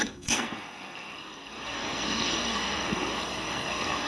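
A click about half a second in, then a small handheld butane torch's flame hissing steadily as it heats sheet metal. The metal is being preheated so hot-melt glue will not freeze the moment it touches.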